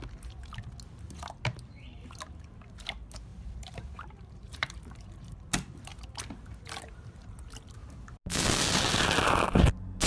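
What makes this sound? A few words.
slime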